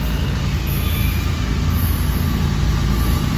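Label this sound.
diesel locomotive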